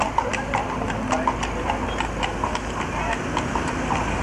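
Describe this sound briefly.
Horse's hooves clip-clopping steadily on a paved road as it pulls a cart with spoked wheels, over a low steady rumble.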